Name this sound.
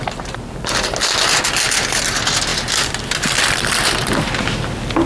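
foil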